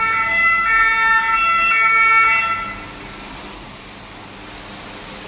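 Emergency vehicle siren with tones switching back and forth, loud for about three seconds and then fading away.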